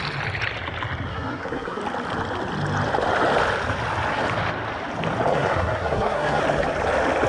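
Water rushing down an open water slide around a rider going down feet-first: a steady wash of running water.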